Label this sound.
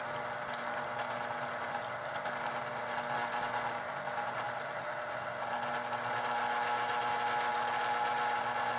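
citrus juicer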